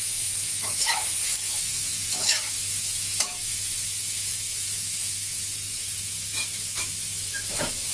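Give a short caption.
Cauliflower florets sizzling in hot oil in a frying pan as they are stir-fried dry, before any water goes in.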